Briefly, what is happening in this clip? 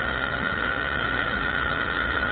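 Small moped engine running steadily while riding at speed, a continuous high-pitched drone that holds one pitch.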